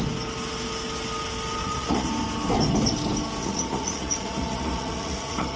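Hydraulic straw baler's motor and pump running with a steady hum, with a few clunks, one about one and a half seconds in and another near the end.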